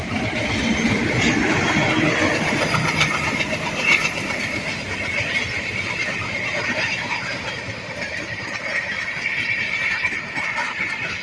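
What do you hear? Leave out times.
A diesel freight locomotive passes close by.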